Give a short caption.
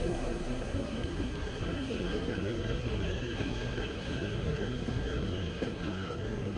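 Passenger train running past close by on the tracks: a steady rolling rumble of wheels on rail with faint, regularly repeating high squeaks or clicks from the running gear.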